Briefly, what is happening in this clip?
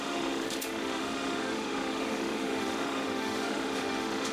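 Kubota LX2610 compact tractor's three-cylinder diesel engine running steadily as it works a hillside with the loader grapple, with a few sharp clicks at intervals.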